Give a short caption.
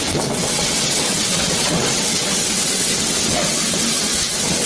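GWR King class 4-6-0 No. 6023 steam locomotive moving slowly past, steam hissing from its open cylinder drain cocks.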